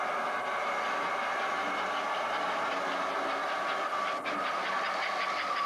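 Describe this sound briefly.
American Flyer S-gauge model trains running on the layout: a steady mechanical whir with a constant high whine.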